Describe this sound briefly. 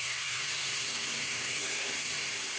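A DeWalt angle grinder with a cutoff wheel cuts through the mini jeep's metal front frame with a loud, steady grinding screech.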